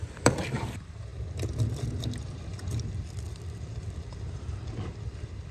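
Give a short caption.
Cooking sounds from large aluminium pots.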